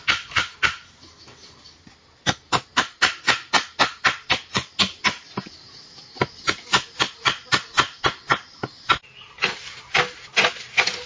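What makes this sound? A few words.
tool strikes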